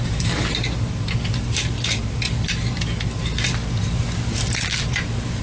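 Scattered light clicks and taps of small broken plastic pieces being worked out of a PlayStation 1's controller-port housing and dropping onto a wooden floor. The clicks come irregularly and grow more frequent in the second half.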